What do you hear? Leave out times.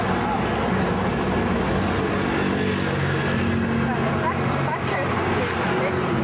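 Street noise: road traffic running steadily, with people's voices talking indistinctly throughout.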